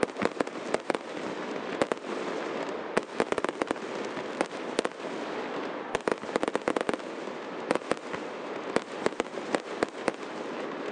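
Aerial fireworks going off: many sharp, irregular pops and bangs, often in quick rattling clusters, over a steady hiss.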